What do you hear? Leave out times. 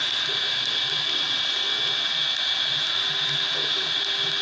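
3D printer printing: a steady fan hiss, with the stepper motors sounding in short tones that shift in pitch as the print head moves, and a few faint ticks.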